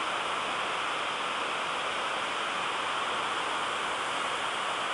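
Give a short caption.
Water pouring down the stone walls of the National September 11 Memorial's reflecting-pool waterfall into the pool, making a steady, even rushing hiss.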